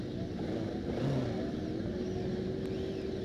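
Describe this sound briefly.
A crowd of motorcycles idling together, a steady low rumble with occasional revs.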